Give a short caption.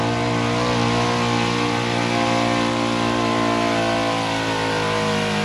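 A 1978–79 Ford F-series 4x4 pickup's engine held wide open, pulling a weight-transfer sled down a dirt track.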